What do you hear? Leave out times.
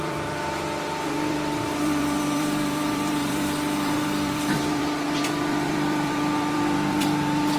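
Paper plate making press running.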